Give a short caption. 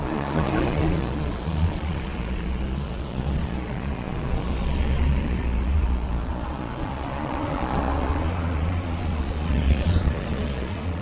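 Blue Isuzu garbage truck driving past on a busy road, its engine running amid other passing traffic.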